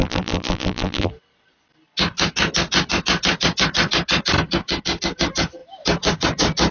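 Small hammer tapping rapidly on the metal pins of a meat cleaver's wooden handle, setting the rivets. About seven light blows half a second in quick runs, with a short pause about one and a half seconds in and another near the end.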